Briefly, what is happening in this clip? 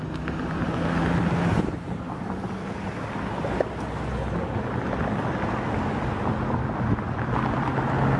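Steam locomotive 213.902 blowing off and working steam while shunting, heard as a steady rush mixed with road traffic and wind on the microphone, with a low hum that shifts in pitch. The sound changes abruptly a few times.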